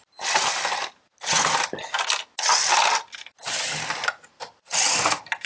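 Cordless power driver running in five short spurts, each under a second, backing screws out of a plastic grille.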